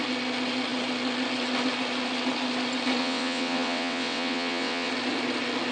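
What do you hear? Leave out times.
Metal lathe running steadily while a twist drill in the tailstock chuck bores a hole into the spinning workpiece: a constant motor hum under the noise of the cut.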